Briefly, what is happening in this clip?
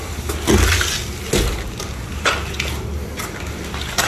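Footsteps and scuffs on a wooden and debris-strewn floor, heard as irregular knocks and clicks over a low rumble of phone-microphone handling noise.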